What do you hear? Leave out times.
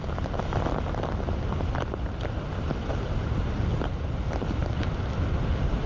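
Heavy typhoon rain pouring down in strong wind, with gusts that rumble low and rise and fall.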